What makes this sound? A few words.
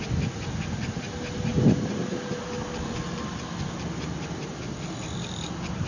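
dog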